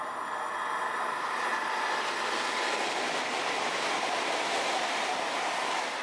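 High-speed electric train passing at speed on welded track: a rushing of wheels on rails and air that builds over the first couple of seconds, is loudest midway, and falls away about six seconds in as the last car goes by.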